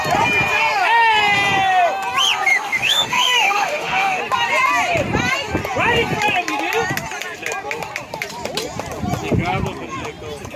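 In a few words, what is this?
crowd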